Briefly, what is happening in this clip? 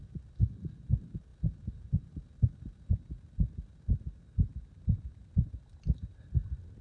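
Strongly beating heart: low, dull thumps repeating in a steady, even rhythm.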